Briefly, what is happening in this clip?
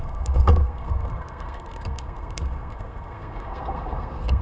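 Many short sharp clicks and taps of bullfinches feeding at a wooden bird table, over a low rumble that swells several times.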